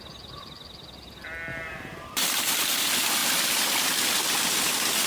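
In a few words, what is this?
waterfall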